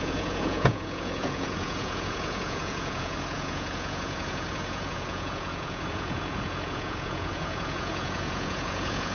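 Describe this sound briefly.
A 2000 Blue Bird Mini Bird bus's engine idling steadily.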